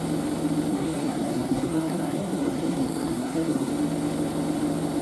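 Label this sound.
washing machine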